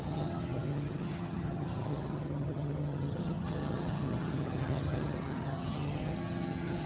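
Several banger race cars' engines running and revving together, their pitch climbing over the last few seconds as they accelerate.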